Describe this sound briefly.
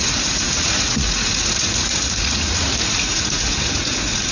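Hot oil sizzling quietly around a ring of sfenj (Moroccan yeast-dough doughnut) frying in a pan, with fine crackling and a few faint knocks.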